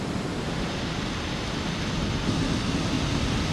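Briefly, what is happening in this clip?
Steady rushing noise picked up inside a Varda Space capsule during atmospheric re-entry.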